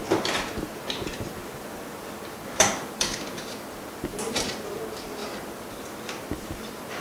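Scattered light clicks and scrapes as hands pry at and handle a phone LCD panel and its parts on a metal work plate, with the sharpest click about two and a half seconds in.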